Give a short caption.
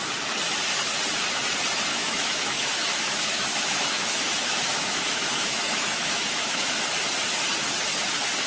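Running water rushing steadily and evenly, the sound of a stream or small waterfall.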